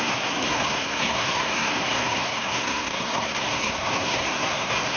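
Hail pelting a vehicle's roof and windshield in a dense, unbroken clatter, heard from inside the cabin.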